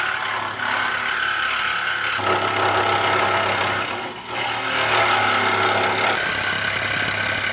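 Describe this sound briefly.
Sawzall reciprocating saw running steadily, its blade cutting through the sheet-steel floorpan of a Mazda Miata beside the subframe channel.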